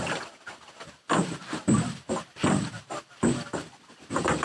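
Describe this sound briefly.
Rowboat being rowed.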